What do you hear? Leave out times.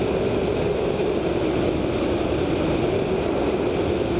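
VL Viima II biplane's Siemens-Halske Sh 14A seven-cylinder radial engine and propeller droning steadily in flight.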